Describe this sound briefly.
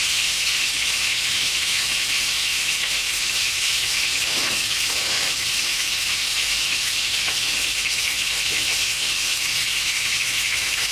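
Ground-beef mini seekh kebabs sizzling as they fry in a pan: a steady, even hiss with a few faint crackles.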